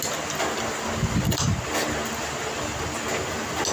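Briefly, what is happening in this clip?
Sounds of eating at a table.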